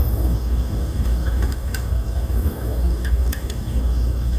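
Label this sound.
lock pick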